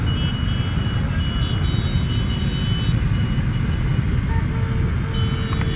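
Steady low rumble of many motorcycle engines in a slow-moving pack, the rider's Honda Gold Wing 1800 among them. A few short horn toots sound in the second half.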